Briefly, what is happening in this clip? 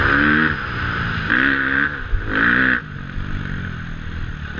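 KTM 250 four-stroke single-cylinder dirt bike engine under way off-road, its revs rising and falling again and again, with short drops as the throttle is shut.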